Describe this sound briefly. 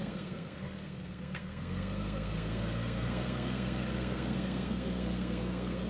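JCB 3DX backhoe loader's diesel engine running steadily as the machine pushes soil with its front bucket, slowly growing louder.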